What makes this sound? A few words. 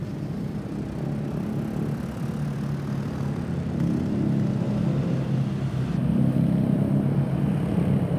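jet airliner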